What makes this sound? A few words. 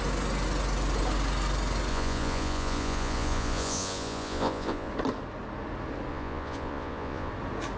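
motor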